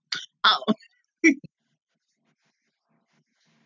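A woman's short wordless vocal sounds: three quick bursts in the first two seconds.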